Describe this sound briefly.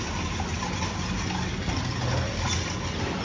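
Wire whisk stirring a thin mixture of cornstarch, sugar and milk in an enamelled pot, faint with a few light clinks of the wires against the pot, over a low steady hum.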